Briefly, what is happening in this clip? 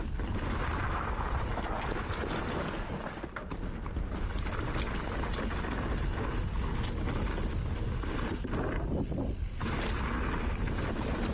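Heavy wind buffeting on the microphone with a steady low rumble and many sharp knocks and rattles, as from a mountain bike ridden fast down a dirt jump trail.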